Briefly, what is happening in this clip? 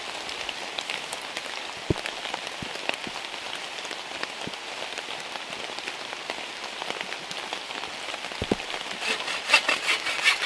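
Steady rain falling and pattering on surfaces, with scattered sharp individual drops.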